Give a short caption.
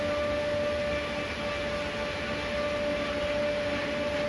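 11 kW timber-package trimming station's travelling saw unit running with a steady whine over rough noise as it cuts down through a stationary stack of boards.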